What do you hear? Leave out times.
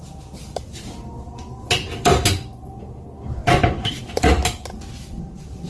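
Built-in cabinet doors being opened and shut.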